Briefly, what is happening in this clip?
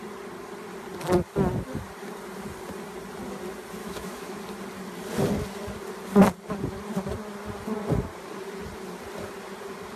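A honeybee swarm buzzing steadily at close range, with many bees in flight around the cluster.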